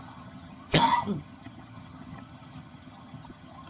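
A person coughing once, sharply, about a second in, in an otherwise hushed room.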